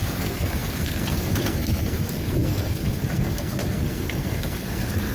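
Heavy rain pouring in a thunderstorm, with a low rumble of thunder under many sharp drop ticks; the sound cuts off suddenly about five seconds in.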